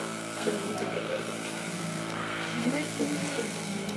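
A steady electrical buzz, with faint, indistinct voices talking quietly over it.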